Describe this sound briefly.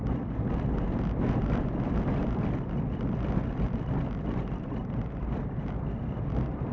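A car driving along a forest road, heard from its dashcam inside the cabin: steady engine and tyre rumble with many small ticks and knocks scattered throughout.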